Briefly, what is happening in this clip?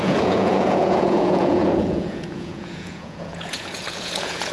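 Water splashing and sloshing at a kayak's side as a hooked tautog (blackfish) is brought up and grabbed by hand.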